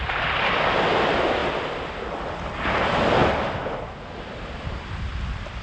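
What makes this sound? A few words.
ocean waves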